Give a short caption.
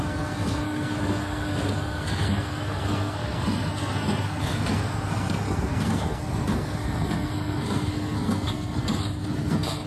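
A tractor engine runs steadily under load while pulling a loaded bale trailer.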